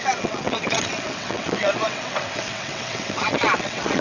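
Fishing-boat crew calling out to each other in short shouts, over the steady hum of a boat engine.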